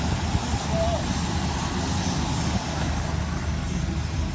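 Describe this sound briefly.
Steady low rumble and roar of an airport apron, heard from inside a car moving close past a parked wide-body airliner, without a distinct engine whine.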